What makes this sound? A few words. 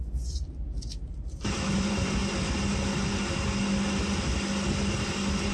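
buffing wheel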